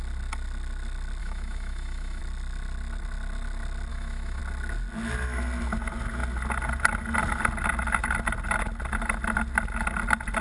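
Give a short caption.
Off-road vehicle engine running steadily while driving over a rocky trail.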